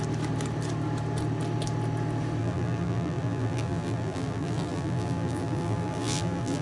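Pastry brush dabbing butter and milk onto raw bread dough: faint soft taps and ticks over a steady low hum, with a couple of louder taps near the end.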